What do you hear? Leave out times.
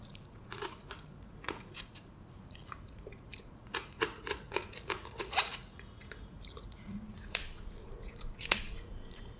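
Close-miked eating of boiled blue crab: irregular cracks and crackles of shell being broken by hand, with chewing of the crab meat.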